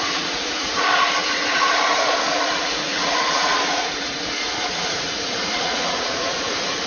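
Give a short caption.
4-axis CNC foam router's high-speed spindle and cutter milling EPS foam.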